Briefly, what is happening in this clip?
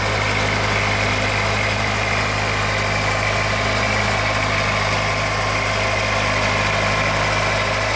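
Black currant harvester running steadily: a continuous engine hum with a faint high whine from the machinery above it.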